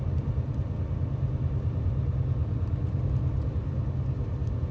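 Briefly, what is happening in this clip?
Cabin noise inside a Willer Express highway bus travelling at night: a steady low rumble of engine and road noise.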